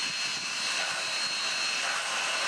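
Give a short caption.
Union Pacific 844 steam locomotive standing and venting steam: a loud, steady hiss with a constant high tone in it.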